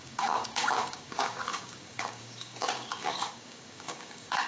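Soft, wet hand-soap-and-shampoo slime being stirred with a marker in a small plastic cup: irregular wet squelches and clicks, a dozen or so, as the marker works through the slime and knocks the cup.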